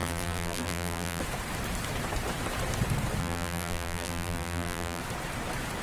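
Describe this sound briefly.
Steady rain on an attic skylight, with individual drops ticking sharply on the glass. Low rumbles of distant thunder come and go several times underneath.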